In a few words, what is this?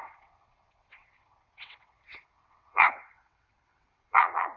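dog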